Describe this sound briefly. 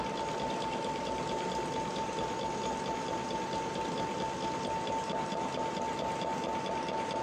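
Small electric pump motor of a liquid dispensing system running with a steady high whine and a rhythmic pulsing, as liquid pours into a plastic measuring beaker.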